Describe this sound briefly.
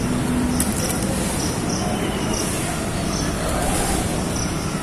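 Insects chirping in short, high-pitched pulses, repeated irregularly over a steady faint hiss.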